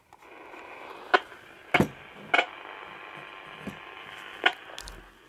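Old AM radio tuned to 530 kHz, switched on and giving a steady hiss of static: background noise picked up in the band used for partial-discharge detection. A few sharp clicks sound over the hiss, which stops about five seconds in.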